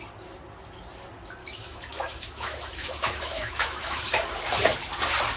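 Bath water splashing and sloshing as a Shiba Inu moves about in a filled tub: irregular splashes that grow louder from about one and a half seconds in, then cut off suddenly near the end.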